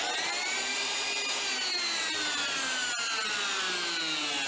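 Electric angle grinder switched on and running unloaded: the motor starts abruptly with a whine that climbs over the first second or so and then slowly sinks. It is a test run on newly fitted carbon brushes from another brand, filed down to fit the holders, and the grinder works.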